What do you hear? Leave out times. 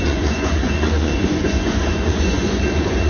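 Covered hopper cars of a freight grain train rolling past at speed: a loud, steady rumble of steel wheels on rail, with irregular sharp clacks as the wheels strike rail joints.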